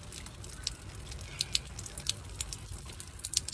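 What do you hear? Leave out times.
Wood campfire crackling: irregular sharp pops and snaps over a low, steady rumble of flames.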